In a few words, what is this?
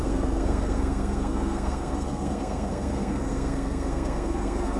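rumble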